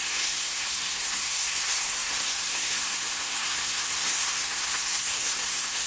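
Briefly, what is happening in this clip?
Green chilli, garlic and ginger paste sizzling loudly in hot desi ghee in a steel kadhai as it is roasted.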